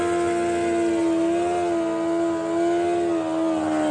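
Inline-four drag-racing sport bike engine held at high, steady revs, its note dipping slightly about three seconds in.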